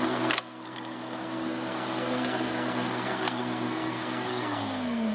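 Bosch ARM 37 electric lawn mower running steadily with an even hum, its motor fitted with a new lower bearing. The sound drops sharply in level about half a second in, and near the end the motor is switched off and its whine falls in pitch as the motor and blade spin down.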